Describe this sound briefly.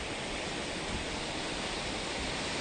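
Sea waves breaking and washing over a rocky shore, a steady rushing surf noise.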